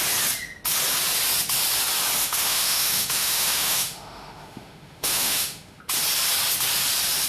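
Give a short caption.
Compressed-air gravity-feed spray gun with a 1.8 mm nozzle hissing as it lays acrylic black paint onto a motorcycle fuel tank.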